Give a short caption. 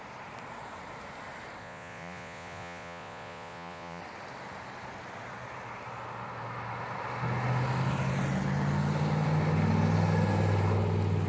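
Sports cars driving past one at a time.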